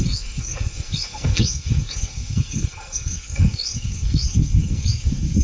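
Rice-paddy field ambience: a small creature's short rising chirps repeat two or three times a second above a faint thin high whine, over a louder, uneven low rumble. A single sharp click comes just under one and a half seconds in.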